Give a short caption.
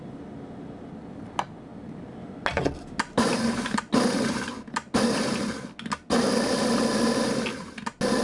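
Biscuits and their plastic packaging crackling and clicking as they are handled.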